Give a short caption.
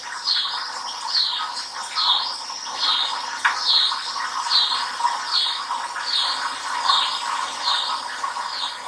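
A bird calling over and over.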